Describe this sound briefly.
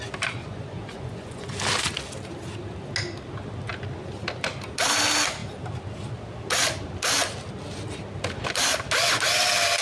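Cordless drill driver driving screws into a wooden chair frame in short bursts.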